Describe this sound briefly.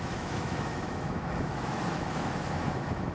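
Wind buffeting the microphone aboard a motorboat running at speed, over the steady drone of its engine and the rush of water from its wake.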